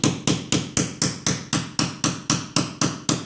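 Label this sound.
hammer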